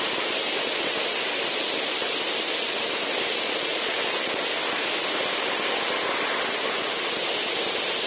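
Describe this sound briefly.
Steady loud rush of wind over an outside-mounted camera on a Zenith STOL CH750 in flight, with the aircraft's engine and propeller buried in the hiss.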